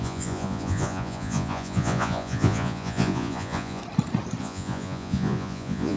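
Hoofbeats of a ridden horse moving around a dirt arena: a quiet, continuing run of dull thuds, several a second.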